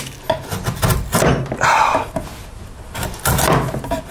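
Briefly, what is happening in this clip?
Wood being carved with a hand chisel: a run of irregular sharp cuts and scraping strokes.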